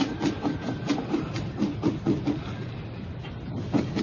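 Spoon scraping the scales off a crappie against the grain, in quick short strokes about four a second, with a pause of about a second before the strokes resume near the end.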